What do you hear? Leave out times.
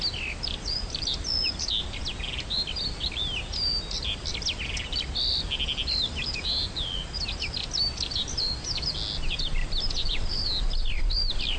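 Continuous birdsong: a dense stream of rapid chirps and falling whistled notes, with no pause.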